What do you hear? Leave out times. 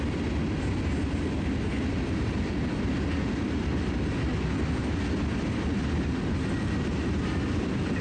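Freight cars rolling past close by: a steady rumble and clatter of steel wheels on the rails, unbroken as tank cars, a covered hopper and boxcars go by.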